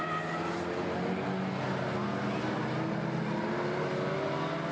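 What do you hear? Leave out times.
A pack of Lightning Rods race cars lapping together, several engines revving over and over, their pitch climbing each time they accelerate, with a couple of brief tyre squeals.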